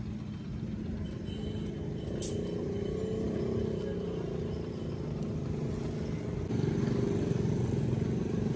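Motorcycle engine running steadily, a low rumble that gets louder about six and a half seconds in.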